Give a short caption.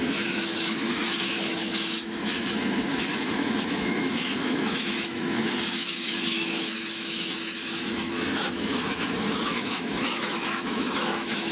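Carpet extractor wand sucking shampoo water out of car floor carpet.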